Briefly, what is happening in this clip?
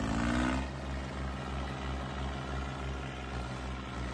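John Deere 5210 tractor's diesel engine at full throttle, straining under heavy load as it pulls against another tractor.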